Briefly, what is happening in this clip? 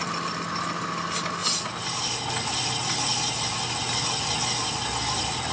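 Metal lathe running, turning a motorcycle wheel hub as the cutting tool machines its rim, with a steady motor hum under a hissing cut.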